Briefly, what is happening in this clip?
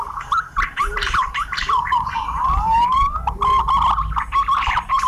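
Green pigeons (punai) calling: many overlapping whistled notes that glide and waver up and down. The calls thin out briefly early on, and a short low note recurs beneath them.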